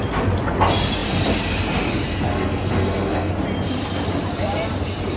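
Train running past on steel rails, wheels squealing in thin high tones over a steady rumble, with a sharp clank about a second in.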